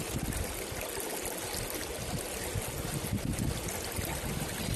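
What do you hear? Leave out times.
Shallow mountain river flowing over and around rocks: a steady rush and ripple of water.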